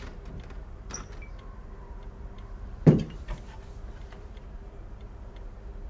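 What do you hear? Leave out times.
A clock ticks faintly while a low wooden cupboard is opened and rummaged in, with a few knocks and light glass sounds.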